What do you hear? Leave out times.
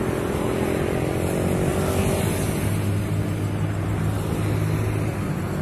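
Road traffic passing close by: engine and tyre noise of cars going past.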